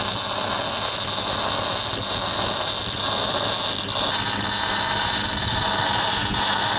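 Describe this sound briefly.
Brief handling sounds.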